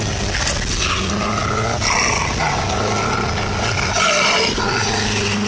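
Wolves and a Tibetan Mastiff growling over a pile of raw meat: continuous, low canine growling that wavers in pitch, a food-guarding warning as the mastiff moves in on the wolves' food.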